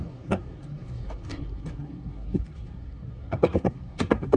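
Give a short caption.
A hammer knocking at the soffit and fascia trim on the eave.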